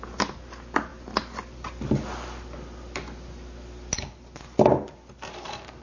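Staples being pried out of the wooden board of a weight-bench pad with a staple puller: a string of short, sharp clicks, with a louder knock about four and a half seconds in.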